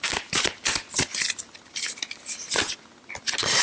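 A deck of tarot cards being shuffled by hand: a run of quick, irregular papery flicks and snaps.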